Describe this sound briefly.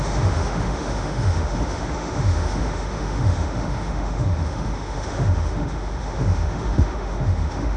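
Heavy thunderstorm rain beating on a car's roof and windshield, heard from inside the car.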